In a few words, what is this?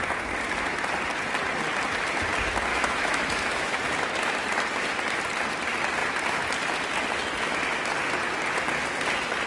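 audience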